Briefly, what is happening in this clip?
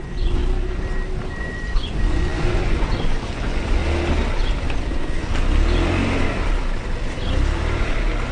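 Small car's engine revving as it pulls up a steep concrete ramp, swelling up in two long pushes, over a steady low rumble.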